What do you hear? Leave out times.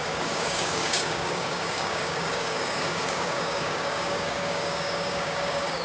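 Bosch BGS21X320 bagless cylinder vacuum cleaner running steadily with a constant whine, with occasional sharp clicks.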